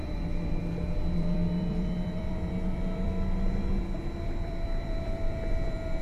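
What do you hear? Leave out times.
Škoda 30Tr trolleybus heard from the passenger cabin while driving, apparently on battery (partial traction): the electric traction drive whines, shifting slightly in pitch with speed, over a steady high tone and low road rumble.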